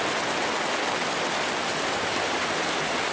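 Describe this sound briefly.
Heavy rain falling steadily onto a sheet of open water, a dense, even downpour with no let-up.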